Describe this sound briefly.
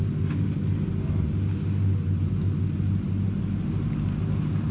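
Pickup truck engine idling steadily close by.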